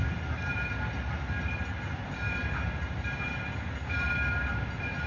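Steam locomotive's bell ringing at about one stroke a second as the engine moves slowly, over a low rumble.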